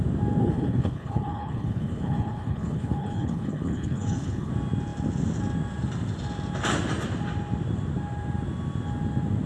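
A crane's warning beeper giving short, evenly spaced beeps at about two a second over a steady low rumble, with a couple of sharp clicks, about six and a half seconds in and near the end.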